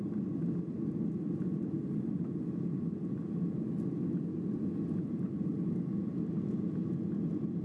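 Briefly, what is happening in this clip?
Steady cabin noise of a passenger jet climbing after takeoff: a deep, even roar of the engines and rushing air, heard from a window seat, with a faint steady hum above it.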